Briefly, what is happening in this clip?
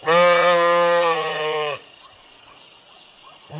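Sheep bleating.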